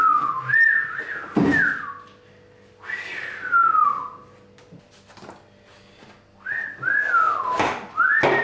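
A man whistling a string of sliding notes, most falling in pitch, as an impressed whistle. A few sharp knocks come in between, from the cardboard laptop box being handled.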